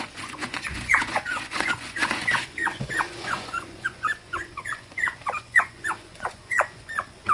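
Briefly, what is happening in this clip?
Three-week-old Toy Fox Terrier puppies whimpering and squeaking.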